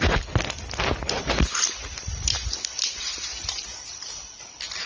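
Handling noise as the camera is picked up and moved: a quick run of knocks, low thumps and rustles in the first couple of seconds, then scattered lighter clicks and rustling.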